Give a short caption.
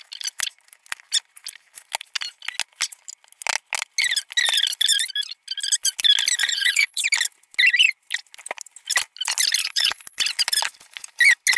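Scissors cutting open a cardboard box: many short sharp snips and clicks, with stretches of squeaky rasping as the blades work through the cardboard.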